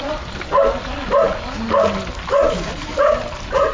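A dog barking in a steady rhythm, about seven barks, one every half second or so.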